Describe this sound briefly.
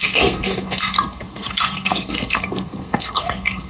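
A person biting into and chewing a sauce-soaked boiled egg: irregular wet smacks and soft clicks of the mouth.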